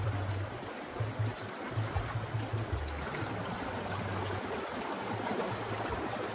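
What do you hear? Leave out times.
Shallow rocky stream running steadily, water spilling over stones between boulders.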